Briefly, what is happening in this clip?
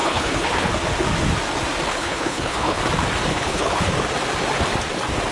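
Small waterfall splashing down a rock face: a loud, steady rush of water.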